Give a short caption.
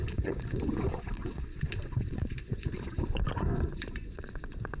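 Muffled underwater rumbling and gurgling of moving water around a dive camera's housing, with scattered clicks and knocks throughout.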